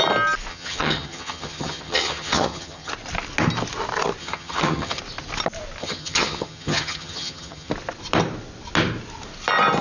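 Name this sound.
kitchen utensils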